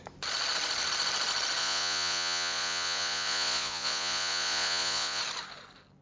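Electric stick blender with a whisk attachment whirring steadily as it beats raw eggs in a glass bowl; it switches on about half a second in and winds down near the end.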